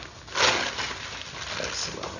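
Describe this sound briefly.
Zipper of a black padded soft carrying case being unzipped in several short rasps.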